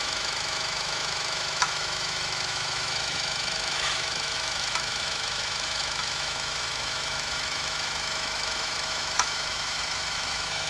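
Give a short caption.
Motors of a DIY three-axis motion-control timelapse dolly running as the rig moves, a steady high whine with a few faint clicks scattered through.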